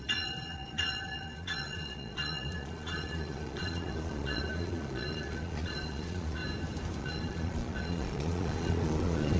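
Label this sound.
passenger train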